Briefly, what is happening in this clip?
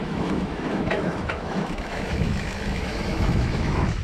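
Mountain bike rolling over dirt singletrack, recorded from a handlebar-mounted camera: a continuous rough rush of tyre noise and wind on the microphone.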